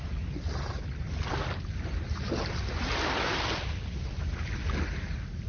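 Sea waves washing onto the shore in a swelling and fading hiss, with the biggest wash about two and a half seconds in, over a steady low rumble.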